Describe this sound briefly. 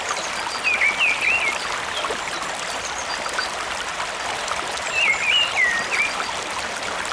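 A thin stream of water trickling steadily from a miniature pump spout into a small plastic pond.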